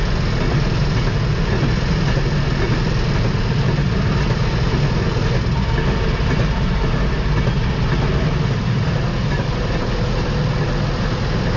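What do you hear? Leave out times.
Railroad motorcar (speeder) running steadily along the track: a constant engine note with the rumble of its wheels on the rails.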